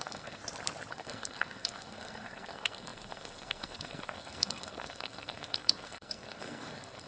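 Sweet-potato malpua deep-frying in hot oil in an iron kadai, sizzling steadily with scattered crackles and pops, just turned over to fry the second side.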